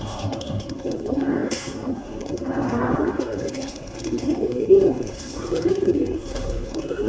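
Domestic pigeons cooing: a run of low, rolling coos repeated one after another, growing stronger from about two and a half seconds in, with a few short faint clicks between them.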